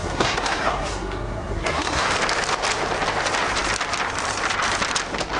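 Large flip-chart paper sheets being turned over and handled, giving a loud, continuous crackling rustle.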